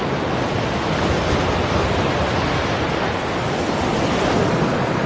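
Small sea waves washing onto a sandy beach: a steady, even rush of surf.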